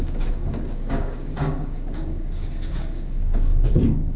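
Knocks and scraping from a heavy cast iron bathtub being levered and shifted into place with a wooden board, with a louder low rumble about four seconds in as the tub moves.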